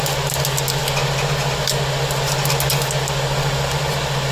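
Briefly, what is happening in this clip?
A KitKat bar's wrapper and inner foil being torn open and crinkled by hand: scattered crackles.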